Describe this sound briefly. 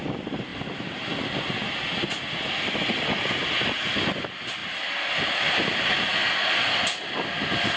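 A snow plow truck forcing its blade through deep drifted snow, its engine and the rushing of pushed snow making a rough, noisy roar.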